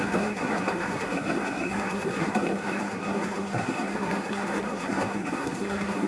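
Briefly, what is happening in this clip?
Daewoo DWD-FT1013 front-loading washing machine tumbling its drum through water on a drum-clean cycle.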